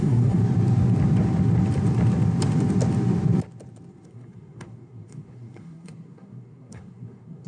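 Computer keyboard keys clicking irregularly as text is selected and deleted. For the first three and a half seconds the clicks sit over a loud steady rushing noise with a faint hum. The noise cuts off suddenly, and the clicks carry on more faintly.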